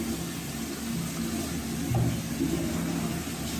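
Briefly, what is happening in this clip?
Water poured steadily from a plastic mug over a cat's back, splashing onto its fur and the floor of the bath.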